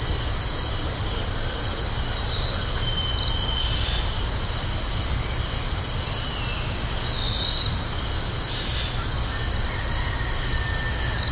獅潭鄉中豐公路, Miaoli County - Early in the morning
Early in the morning next to the road, Insects, Chicken cry, Binaural recordings, Sony PCM D100+ Soundman OKM II
Miaoli County, Taiwan, 19 September 2017, 05:16